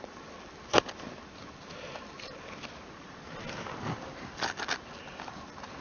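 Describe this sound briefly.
A gloved hand scraping and raking loose clay and rock debris, with crumbling soil and small stones clicking.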